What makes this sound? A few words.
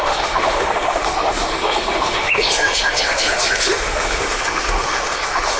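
birds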